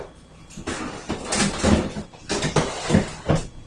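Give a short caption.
Rummaging: an irregular run of knocks, clatters and rustles as containers and packages are moved about.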